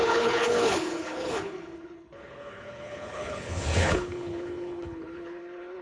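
Racing superbikes at high speed: two bikes pass close by in quick succession, each engine note dropping in pitch as it goes past. About four seconds in, another bike passes with a sharp whoosh and falling pitch, and its engine fades away into the distance.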